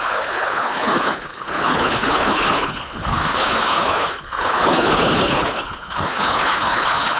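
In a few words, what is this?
skis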